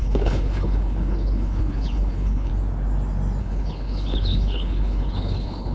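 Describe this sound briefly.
Small birds chirping intermittently in the background over a steady low hum, with a few soft clicks and taps from handling a cardboard box and a glass perfume bottle.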